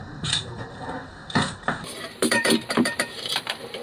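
Steel cooking pots and a lid knocking and clinking together on a hearth: a scatter of sharp knocks and clinks, densest from about two and a half to three and a half seconds in.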